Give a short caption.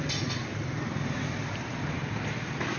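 Quarter midget race car engines running out on the track, a steady drone without a break.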